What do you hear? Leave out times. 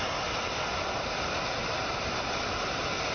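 Carrier fighter jet's engines running at high power on the flight deck, a loud, steady jet roar.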